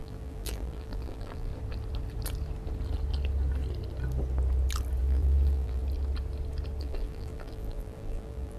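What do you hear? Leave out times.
Close-up chewing and biting while eating okra stewed with meat in tomato sauce, with rice, by hand, with scattered sharp wet mouth clicks. A faint steady hum runs underneath.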